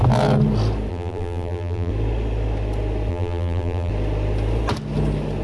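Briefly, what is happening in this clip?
Bobcat T590 compact track loader's diesel engine running steadily, its note shifting a few times as the machine drives and works the bucket. Several sharp knocks and clunks come from the steel bucket handling a log.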